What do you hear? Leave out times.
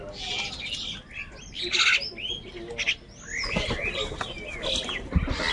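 A flock of house crows calling over food, with harsh squawking caws broken up by short chirping and whistled calls from smaller birds, in irregular clusters.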